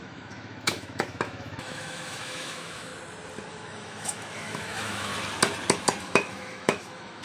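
Butcher's knife chopping a skinned rabbit into pieces on a wooden chopping block: sharp knocks of the blade hitting the wood, three close together about half a second in, then a quicker run of about six in the second half, over a steady low street background.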